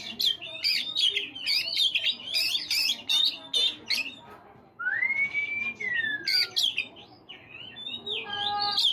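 Male Oriental magpie-robin singing a fast run of varied chirps and whistles, with one long whistle that rises and then falls about halfway through, a short pause, and rapid notes again near the end.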